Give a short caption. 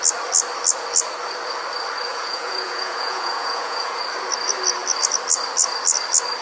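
Night insect chorus.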